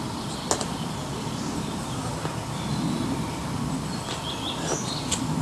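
Outdoor forest ambience: a steady background hiss with a few short bird chirps about three and a half to four and a half seconds in, and a couple of sharp clicks or knocks.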